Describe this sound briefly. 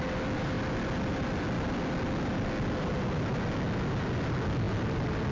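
Motorcycle riding at road speed: loud, steady wind rush on the camera's microphone, with the engine's note faintly underneath, drifting slowly up in pitch and back down.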